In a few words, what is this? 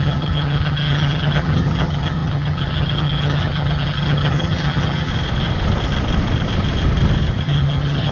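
paramotor engine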